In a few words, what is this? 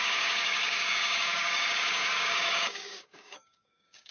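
power drill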